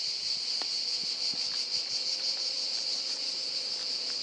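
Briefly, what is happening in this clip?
Insects singing outdoors: a steady, high-pitched chorus with a rapid, fine pulse that does not let up.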